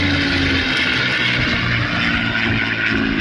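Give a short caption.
Warbird piston engines droning as two P-51 Mustangs fly past in formation, a propeller-plane drone with its pitch sinking slowly.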